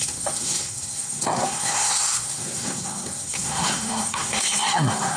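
A spoon stirring and scraping in a stainless steel pot, with food sizzling in a pan and a couple of utensil clatters.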